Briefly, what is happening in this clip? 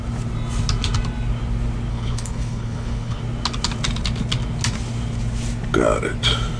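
Typing on a computer keyboard: irregular, scattered key clicks over a steady low hum.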